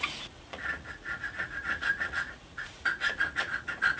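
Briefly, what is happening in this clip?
A small metal file works back and forth in quick, even strokes through the drilled slot of a thin copper knife guard, the guard ringing with a steady tone. Scattered clicks and knocks come before the filing starts.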